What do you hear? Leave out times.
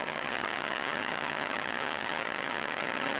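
Shop-built 2x72 belt grinder, driven by a treadmill's 3/4 horsepower motor, running with an old steel saw blade held against its worn abrasive belt: a steady grinding noise that grows slightly louder.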